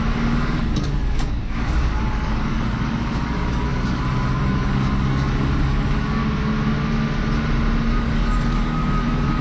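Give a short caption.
John Deere 2650's four-cylinder diesel engine running under way, heard from inside the cab.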